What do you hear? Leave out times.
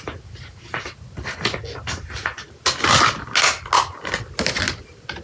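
Rustling, crinkling handling noises as a paper flyer and a plastic Blu-ray case are picked up and handled. They come as irregular short scrapes and clicks.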